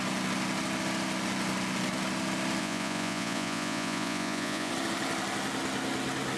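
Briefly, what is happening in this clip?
Single-stage snowblower's small two-stroke engine idling steadily, left running to burn off the old gas-and-oil mix in its fuel system.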